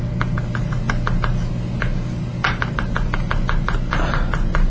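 Light, irregular taps and clicks from a plastic model part being handled while weathering pigment powder is worked onto it, with a sharper click about two and a half seconds in.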